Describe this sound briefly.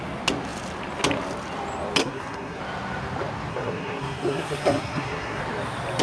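Gasoline pumping through a fuel nozzle into a car's filler neck, a steady rush of flow.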